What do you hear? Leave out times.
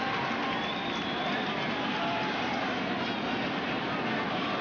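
Ballpark crowd noise.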